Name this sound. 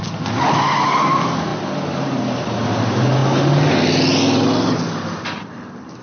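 car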